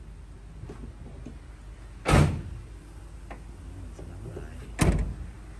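Rear swing door of a JAC Sunray van: two loud thumps about three seconds apart, the second as the door is shut.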